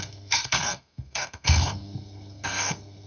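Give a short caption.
Sharp clicks of a Waco universal 24-hour timer's switch as its dial is turned by hand past the on and off tabs. Between the clicks a small 230-volt motor hums in short spells, switched on and off by the timer.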